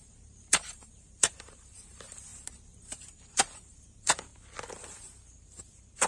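A wooden-handled bladed hand tool chopping into grass and soil in sharp, separate strikes: five hard blows at uneven gaps of about a second or two, with a couple of lighter hits between them.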